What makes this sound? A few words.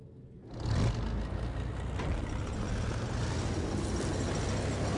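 machinery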